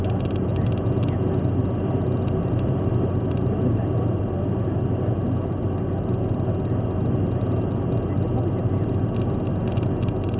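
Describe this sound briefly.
Steady road and engine noise inside a car cruising at motorway speed: an even low drone of tyres and engine.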